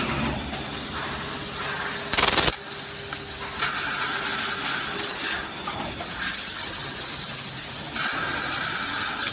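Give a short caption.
Laser profile cutting machine cutting through a metal beam section: a loud, dense hiss of the cut and its assist gas.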